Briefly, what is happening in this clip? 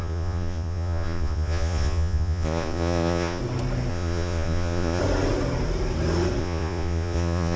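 Off-road Toyota 4x4's engine running and revving as it climbs a rough dirt track, heard from inside the cabin.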